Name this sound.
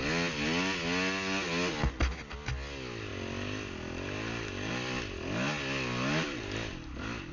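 dirt bike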